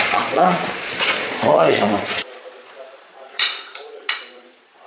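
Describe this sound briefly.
Forks and spoons clinking on china plates during a meal.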